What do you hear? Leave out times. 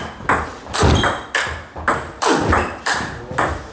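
Table tennis rally.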